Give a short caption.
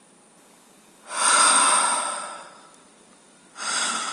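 A person breathing deeply and audibly right at the microphone.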